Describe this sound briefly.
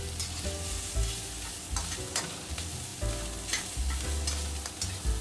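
Diced shrimp and chicken sizzling in hot oil in a wok while being stir-fried fast, the metal slotted spatula scraping and knocking against the wok again and again at an uneven pace.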